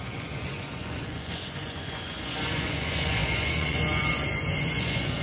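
OMP Hobby M1 micro electric RC helicopter in flight in regular (not idle-up) mode: a high, buzzing whine of its motors and rotor blades. It grows louder about three to five seconds in as it flies close, then fades.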